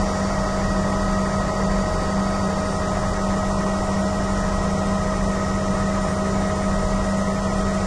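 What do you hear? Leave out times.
Bell 505 helicopter running on the ground, heard inside the cockpit as a steady hum with several steady tones and no change in pitch.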